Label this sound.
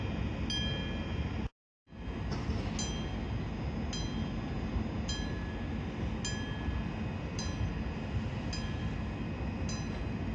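bell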